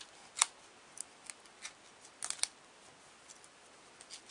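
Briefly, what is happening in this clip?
Thin foil wrapper being peeled and crinkled by hand off a Kinder chocolate Santa figure.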